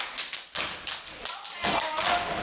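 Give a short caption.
Step team clapping and slapping in unison.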